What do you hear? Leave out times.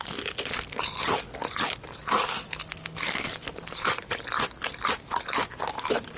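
Crispy BBQ Golden Olive fried chicken being bitten and chewed close to the microphone, its batter crust crunching loudly.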